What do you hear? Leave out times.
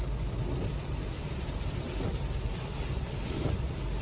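Inside a car driving in heavy rain: a steady low road and engine rumble under a broad hiss of rain and tyre spray on the car.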